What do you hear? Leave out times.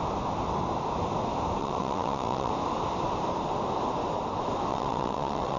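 River in flood after heavy rain, muddy water rushing and churning in white water past a concrete bridge pier: a loud, steady roar.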